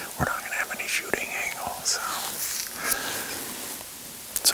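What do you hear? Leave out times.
A man whispering in short phrases.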